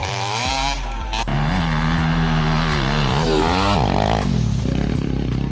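Small dirt bike engine revving hard, its pitch sweeping up and falling back several times as the throttle is worked through the jumps.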